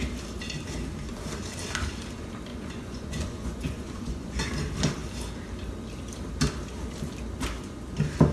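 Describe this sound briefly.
Silicone spatula stirring thick, stiff chocolate fudge with nuts in a stainless steel saucepan. Scraping and irregular knocks against the pan.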